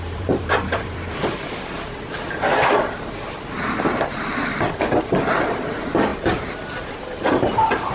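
Stainless steel bench scraper chopping through bread dough and knocking and scraping on a wooden tabletop: irregular knocks and short scrapes, the loudest about two and a half seconds in.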